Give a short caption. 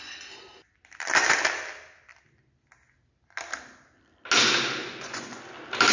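Glass marbles clinking in a few short separate knocks with silent gaps between.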